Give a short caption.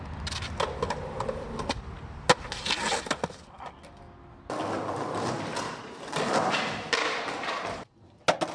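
Skateboard wheels rolling on concrete, with sharp clacks of boards popping and landing and a few louder hard impacts.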